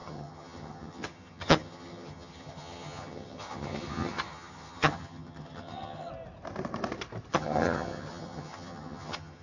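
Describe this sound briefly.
Skateboard urethane wheels rolling over rough pavement, broken by sharp wooden clacks of the tail popping and the board and wheels slapping down on landings, many times over.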